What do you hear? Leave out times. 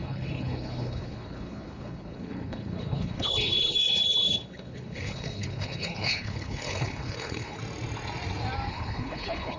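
Busy roadside traffic with vehicles running and people talking.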